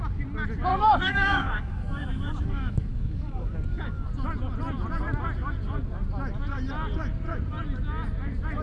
Reading Rd, Reading, UK - Woodcote and Stoke Row FC
Pre-season inter-club friendly match between Woodcote and Stoke Row FC main team and their reserve team played on the village green. Recorded using a Jecklin disk with two Sennheiser 8020s on a Sound Devices SD788T.